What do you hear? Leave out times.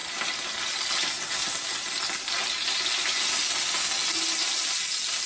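Chicken pieces frying in hot oil in a skillet.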